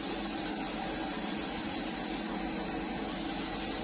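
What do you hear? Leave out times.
Gravity-feed spray gun hissing steadily with compressed air as it lays chameleon base coat on a panel, with a steady hum beneath.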